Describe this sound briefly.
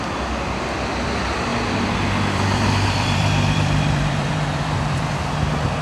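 Road traffic passing.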